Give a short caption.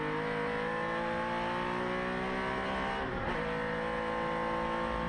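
Porsche 911 RSR's flat-six engine heard from inside the race car at full throttle.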